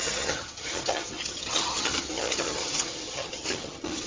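Sleeved trading card being slid into a rigid plastic top loader: faint plastic rustling with scattered small clicks.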